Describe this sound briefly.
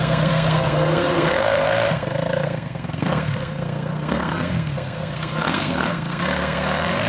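Dirt bike engine revving hard under throttle, its pitch rising and falling with the throttle and gear changes.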